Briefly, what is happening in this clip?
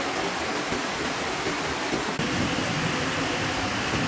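Steady rush of water running over rocks, an even hiss with no breaks whose tone changes slightly a few times.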